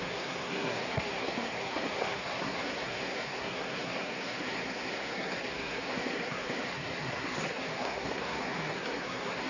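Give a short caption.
Steady rush of a shallow rainforest stream, with a few sharp splashes or knocks from people wading through it.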